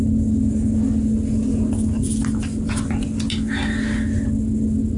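A steady low hum, with a few faint clicks and a brief soft rustle from the phone being handled.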